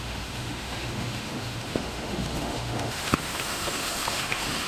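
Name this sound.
sizzling meat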